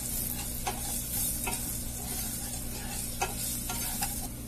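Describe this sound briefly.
Wooden spatula stirring garlic, curry leaves and ground spices frying in hot oil in a nonstick saucepan: a steady light sizzle with scattered scrapes and taps of the spatula against the pan.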